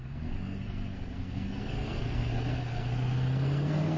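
Chevy LB7 6.6 L Duramax turbo-diesel V8 running hard under load as the truck climbs a hill in two-wheel drive, its revs climbing steadily and its sound growing louder.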